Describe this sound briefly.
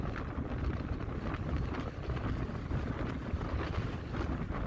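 Strong gusting wind blowing across the microphone: a steady rush of noise, heaviest down low, that swells and eases unevenly.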